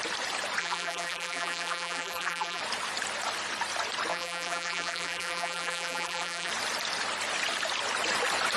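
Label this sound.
stream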